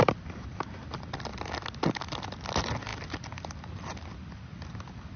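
Plastic wrapper being torn open and crinkled by hand: a loud tearing burst at the start, then a run of short crackling rustles for a couple of seconds, thinning to a few faint ones near the end.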